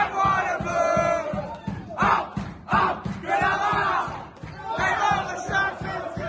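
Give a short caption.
A rugby league team shouting and chanting together in a dressing-room celebration after a win.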